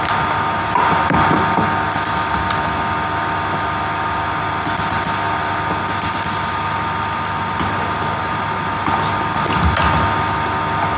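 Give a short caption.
Computer keyboard keystrokes and mouse clicks, coming sporadically as single clicks and short quick runs, over a faint steady hum.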